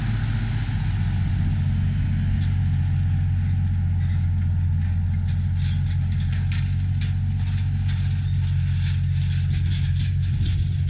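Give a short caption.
Allis Chalmers 4W-305 tractor's turbocharged six-cylinder diesel running steadily under load while pulling a disk ripper.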